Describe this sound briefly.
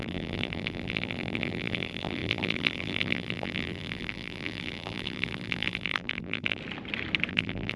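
Bicycle ride.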